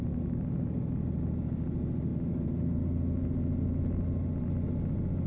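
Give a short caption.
Road vehicle's engine and tyre rumble while driving.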